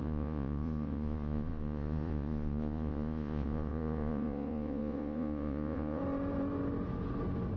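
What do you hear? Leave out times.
A car's engine heard from inside the cabin under hard acceleration, its note climbing steadily and dropping sharply at each upshift, several times, over steady tyre and road noise.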